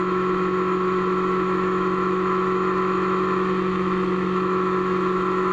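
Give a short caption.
Motorcycle engine running at a steady cruising speed, an even hum that holds the same pitch throughout.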